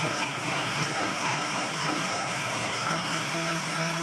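Electric blender motor running steadily at full speed, blending bananas, dates and milk into a milkshake, with a steady low hum under the whir.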